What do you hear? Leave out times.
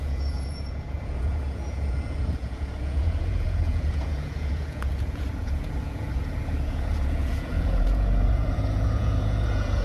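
Single-deck diesel bus reversing out of a stand.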